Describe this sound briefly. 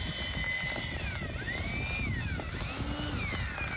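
Arrows Marlin 64mm electric ducted fan jet whining as it taxis, the pitch rising and falling repeatedly with throttle changes. A low rumble runs underneath.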